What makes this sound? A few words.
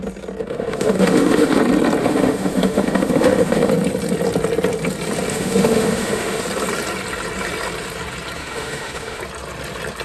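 pouring water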